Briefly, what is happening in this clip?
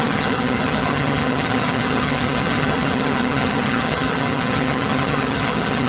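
Toyota Yaris idling: a steady mechanical hum with a few steady tones, while its windshield wipers sweep across the wet glass.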